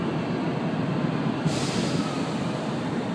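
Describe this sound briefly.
São Paulo Metro train cars running slowly past close by with a steady rumble.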